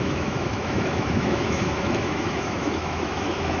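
Fuel tanker truck's diesel engine running steadily, heard from inside the cab as the truck rolls slowly.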